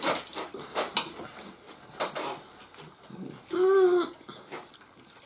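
Knife and fork clicking and scraping on china plates while two people eat, with one short hummed vocal sound, rising then falling in pitch, about three and a half seconds in.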